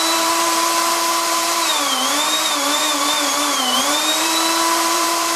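Household blender's brushed universal motor, with carbon brushes, running on its fifth pulse button with the housing open: a hum with a high whine above it. Its speed wavers for a couple of seconds at a time and holds steady in between, and it starts to wind down at the very end. The button is working on a test run of the repaired push-button panel.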